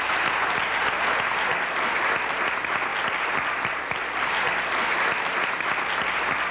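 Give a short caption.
Audience applauding steadily.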